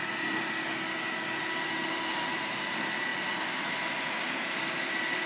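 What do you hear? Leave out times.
Mobile paper-shredding truck running its shredder: a steady machine drone with a constant high whine over a rushing hiss, holding at an even level.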